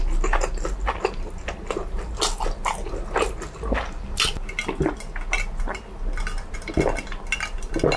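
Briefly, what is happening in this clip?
Close-miked eating.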